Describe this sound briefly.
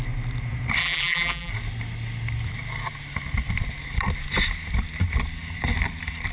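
Sea water splashing and knocking against a waterproof camera housing held at the surface beside a boat, over the steady low hum of the boat's engine.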